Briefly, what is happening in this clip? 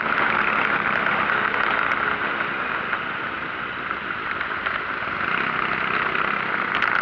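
Motorcycle engine running while riding through traffic, its pitch climbing and settling with speed, over a steady rush of wind and road noise.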